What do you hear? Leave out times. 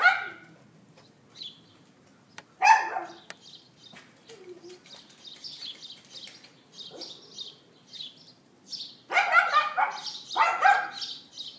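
A small dog yapping: about ten short, sharp barks, singly and in quick twos and threes.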